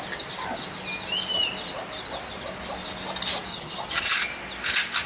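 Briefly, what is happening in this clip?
A kitchen knife cutting and shaving the sheaths off fresh bamboo shoots.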